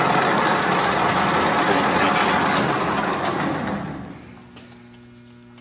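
Engine lathe (1980 LeBlond Regal Servo Shift) running with a steady machine noise that winds down about four seconds in as it is switched off, leaving a low steady electrical hum.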